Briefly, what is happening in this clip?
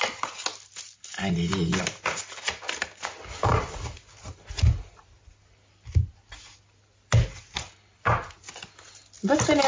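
A deck of Santa Muerte tarot cards being shuffled by hand: a continuous patter of card-on-card slaps and rustles.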